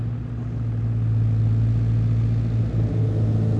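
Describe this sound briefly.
Steyr 4130 Profi tractor's diesel engine running under load as it drives over a corn silage pile to compact it, the engine note rising and falling several times.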